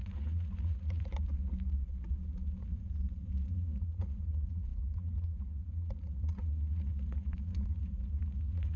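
Steady low rumble of wind buffeting a moving action camera's microphone, with crunching and scattered small clicks from tyres rolling over a gravel trail.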